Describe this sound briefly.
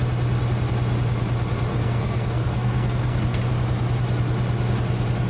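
Truck's diesel engine running steadily, heard from inside the cab as a constant low hum.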